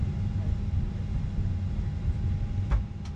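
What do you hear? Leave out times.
Airliner cabin noise.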